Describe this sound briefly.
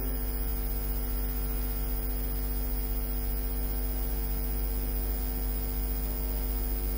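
Steady low electrical hum with a few faint constant tones above it.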